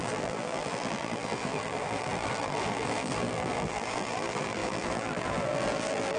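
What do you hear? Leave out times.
D51 steam locomotive and its passenger coaches passing at very close range: a loud rumble with the clatter of steel wheels over the rail joints.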